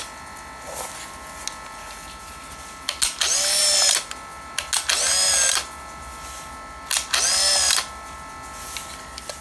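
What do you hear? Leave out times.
Clicks and snaps of a Konica POP AF 200 35mm compact camera being handled and shut.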